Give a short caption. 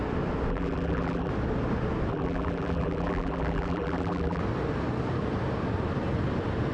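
Jet engines of an Ilyushin Il-76TD cargo plane, four Soloviev D-30KP turbofans, running loud and steady as the aircraft moves along the runway.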